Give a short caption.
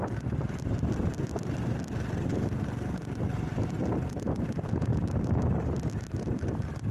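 Small motorcycle engine running while riding over a dirt track, with wind on the microphone.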